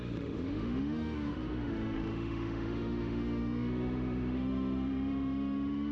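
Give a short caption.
Single-cylinder four-stroke trail motorcycle engine running under load. Its revs rise and fall several times.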